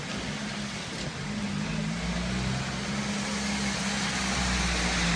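Cockle Train heritage train running slowly, its engine droning with notes that shift up and down, and a low rumble building from about halfway through as it gets moving.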